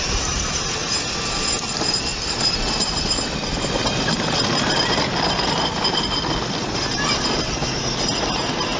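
Child's battery-powered ride-on toy car driving over brick paving: a steady motor whir and the rumble of its plastic wheels on the pavers, over outdoor background noise.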